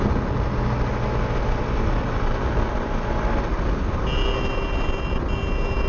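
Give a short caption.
Motorcycle riding at highway speed: steady engine drone with wind and road noise.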